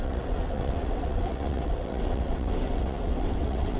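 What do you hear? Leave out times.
Grob 103 glider on its aerotow takeoff roll, heard from inside the cockpit.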